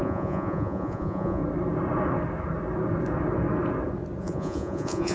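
Steady low rumble of background noise, with a few light clicks and taps near the end as a handheld flashlight is picked up and handled.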